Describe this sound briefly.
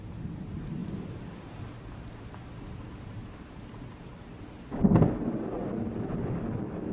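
Thunderstorm: rolling thunder with steady rain that fades in and swells.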